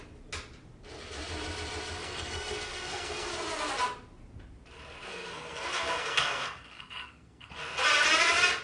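Cordless drill driving long self-tapping wood screws through plywood into a wooden post, the motor running in three separate bursts. The last burst, about seven and a half seconds in, is the loudest.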